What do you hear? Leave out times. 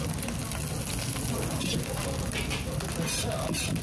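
Fried rice sizzling in a hot wok while a metal ladle scrapes and scoops it out.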